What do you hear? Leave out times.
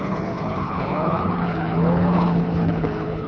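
BMW M62B44 4.4-litre V8 drift car revving hard.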